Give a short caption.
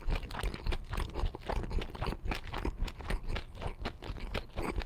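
Close-miked chewing of crispy fried chicken: a dense, irregular run of crunches and crackles as the batter is bitten and chewed.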